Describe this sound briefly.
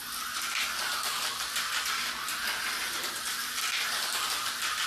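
Tyco HO slot car running laps on plastic track: a steady high whir from its small motor and pickups.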